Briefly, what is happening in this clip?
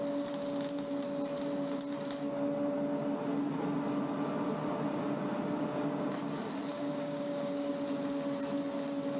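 Arc welding of steel.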